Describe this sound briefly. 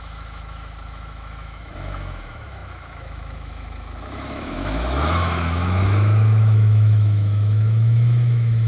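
Mahindra Thar's mHawk diesel engine idling steadily.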